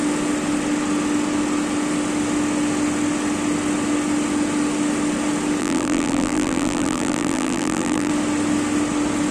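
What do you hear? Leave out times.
Steady hum of running laboratory machinery, with a constant low tone, unchanged throughout.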